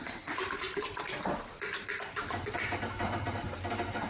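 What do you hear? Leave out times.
A horse mouthing at its stall door, its teeth and lips making fast, irregular clicks and smacks against the metal bars and rail.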